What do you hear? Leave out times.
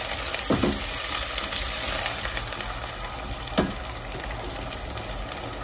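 Onions and ginger-garlic paste sizzling in oil in a nonstick pan while being stirred with a silicone spatula, with a few knocks of the spatula against the pan.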